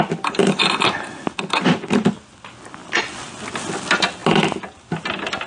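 Metal roller drive chain clinking and rattling in short, irregular bursts as it is handled and fitted over the engine and rear-wheel sprockets of a motorcycle.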